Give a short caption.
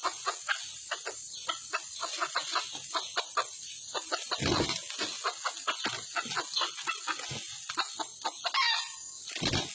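Red junglefowl roosters fighting in dry leaf litter.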